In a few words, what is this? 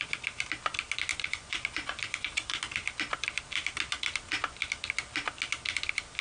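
mechanical keyboard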